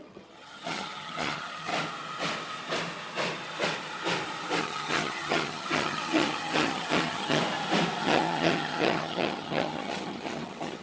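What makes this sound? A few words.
steam locomotive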